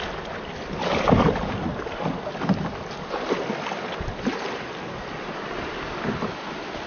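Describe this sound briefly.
River water splashing and slapping against a kayak's hull in irregular bursts as it runs through riffles.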